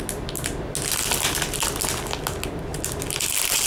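Gift packaging crinkling and rustling as it is handled and opened, in a string of irregular crackles that grow busier about a second in and again near the end.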